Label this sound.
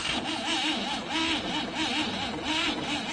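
truck engine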